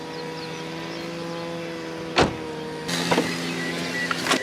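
Kei van engine running steadily, heard from inside the cabin while driving. A sharp knock comes about halfway through, then a rougher stretch with more knocks near the end.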